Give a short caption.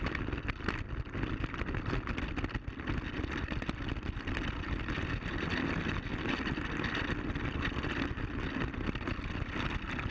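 ATV (quad bike) engine running steadily while driving, heard from a camera mounted on its front rack, with frequent small knocks and rattles from the rough gravel track.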